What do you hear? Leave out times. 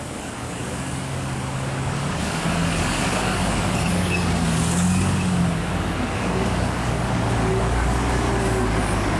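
City transit buses and street traffic passing. Bus engines rise and fall in pitch as they pull away and go by, one of them a natural-gas-powered bus.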